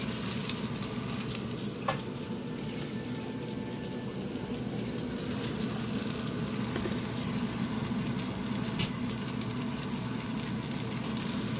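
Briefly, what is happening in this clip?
Egg-battered cod fillets sizzling steadily in oil in a frying pan, with a few sharp clicks of a metal spatula against the pan.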